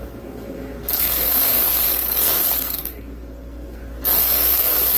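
Cordless power driver with a socket running in two bursts of about two seconds each, spinning the bolts on an e-scooter hub motor, with a brief pause between them. A short knock comes at the very start.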